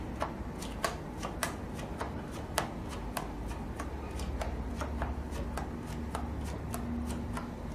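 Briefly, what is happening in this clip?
Playing cards being dealt and turned over onto a felt poker table.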